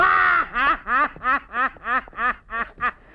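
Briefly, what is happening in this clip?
Men laughing hysterically.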